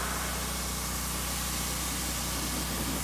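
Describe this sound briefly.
Pressure washer running, its motor giving a steady hum under the hiss of the water jet as it rinses snow foam off a car's bodywork.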